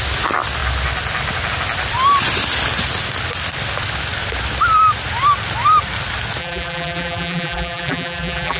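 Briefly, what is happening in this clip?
Baby monkey squeaking.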